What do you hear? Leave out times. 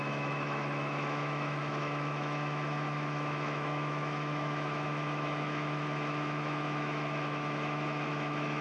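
Motorboat engine running at a steady speed and even pitch while towing a water skier.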